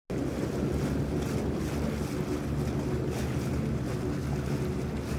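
Outboard motor of a small speedboat running steadily under way, with wind buffeting the microphone.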